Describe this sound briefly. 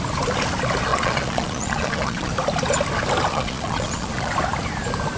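Small waves of lake water lapping and trickling against the shore, in a steady stream of small irregular splashes.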